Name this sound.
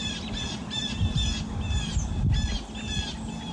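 birds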